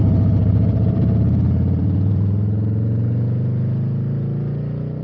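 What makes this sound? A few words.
engine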